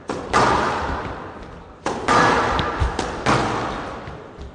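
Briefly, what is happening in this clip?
A squash rally.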